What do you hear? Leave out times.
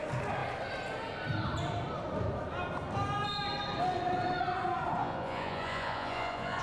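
A basketball bouncing on a hardwood gym floor during play, with indistinct shouting voices echoing through the large hall.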